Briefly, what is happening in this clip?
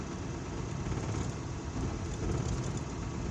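A car driving, heard from inside the cabin with the sunroof open: steady engine and road noise mixed with air rushing through the roof opening, swelling a little now and then.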